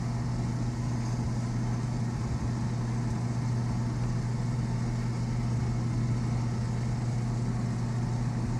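Steady low machine hum, unchanging throughout.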